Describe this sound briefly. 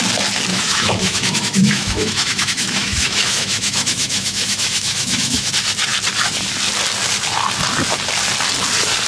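Fingertips scrubbing shampoo lather into hair and scalp: a continuous close-up wet scratching and rubbing of quick strokes.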